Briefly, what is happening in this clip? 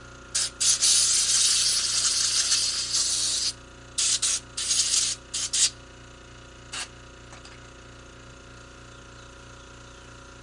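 Pressurised spray hissing in repeated bursts.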